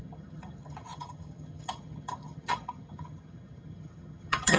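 A wooden utensil scraping and prodding inside a tin of canned ham, breaking the ham into small pieces: scattered light clicks and taps, then a burst of louder clattering knocks near the end.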